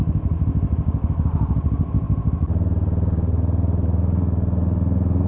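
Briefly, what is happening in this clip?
Kawasaki ER-6n's parallel-twin engine running at low speed under way, heard from the bike itself.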